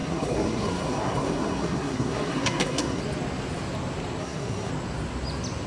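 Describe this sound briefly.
Steady outdoor background rumble, like distant road traffic.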